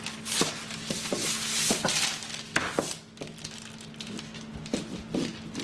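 Rolling pin rolling back and forth over dough between sheets of parchment paper: the paper crinkles and rustles, with scattered small knocks.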